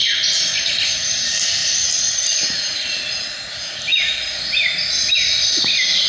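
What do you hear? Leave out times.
Many birds chirping together: a dense, continuous chorus of short high chirps, with a faint steady drone beneath.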